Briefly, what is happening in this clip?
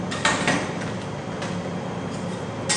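Metal spatulas scraping and chopping on a steel ice cream roll cold plate, with irregular sharp taps over a steady low hum.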